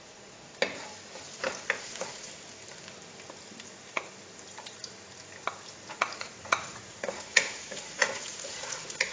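Chopped garlic frying in oil in a nonstick wok, a low sizzle, with sharp clicks and taps of a wooden spatula stirring it. The taps come more often in the second half.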